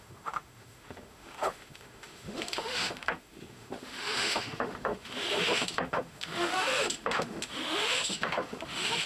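Braided rope pulled hand over hand through a metal double pulley block, a run of rasping swishes about one a second from about two and a half seconds in, with light clicks and rattles from the block.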